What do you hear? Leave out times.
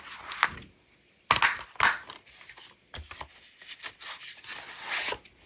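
Plastic Blu-ray case being handled and snapped shut.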